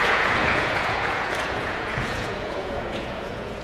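Gymnasium crowd noise, a mix of scattered applause and voices in the stands, fading away steadily after a foul is called.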